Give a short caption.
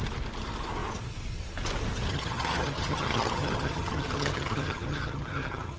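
Wind rumbling over the microphone and mountain bike tyres rolling fast over a dirt trail, with a few sharp knocks and rattles from bumps.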